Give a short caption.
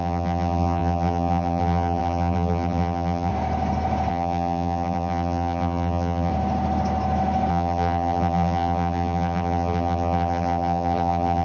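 Diesel engine of a wooden abra water taxi running steadily while under way: a constant low drone with a steady whine above it.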